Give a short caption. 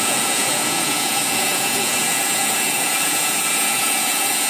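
Plastic extrusion line for polypropylene mandrels running: a steady machine noise with several high, level whines that holds unchanged throughout.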